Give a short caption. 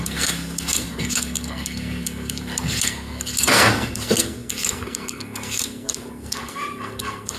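Scraping and rubbing during food preparation.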